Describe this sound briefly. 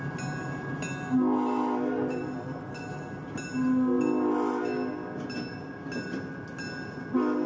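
A diesel locomotive's five-chime air horn, which the uploader takes for a Nathan K5HL, blowing a series of blasts.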